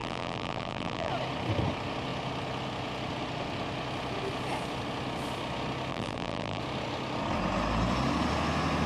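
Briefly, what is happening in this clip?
A school bus's diesel engine running, with faint voices, on the soundtrack of an old home videotape.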